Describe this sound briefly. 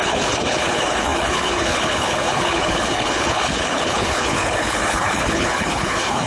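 Excavator digging and loading dirt: its diesel engine runs steadily under load with a heavy rumble, and a few knocks are heard along the way.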